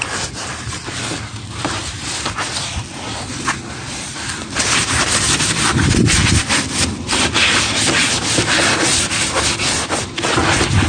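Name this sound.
sponge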